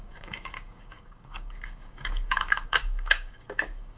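Small clicks and taps of hard plastic parts being handled as a brass wire brush is fitted into a 3D-printed holder. The taps grow denser and louder in the second half, with the sharpest click a little past three seconds.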